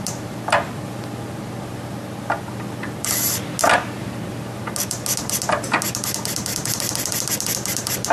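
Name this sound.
servo motor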